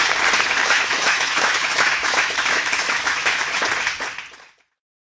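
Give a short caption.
Audience and panellists applauding.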